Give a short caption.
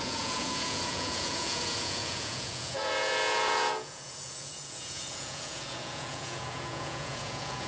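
Diesel freight locomotives and their cars passing close by, with a steady rumble of engines and wheels on the rails.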